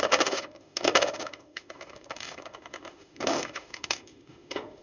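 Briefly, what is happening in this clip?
Irregular short clicks, scrapes and rustles of plastic parts being worked loose with a screwdriver: the shift actuator and plastic clutch coming off a GE top-load washer's transmission.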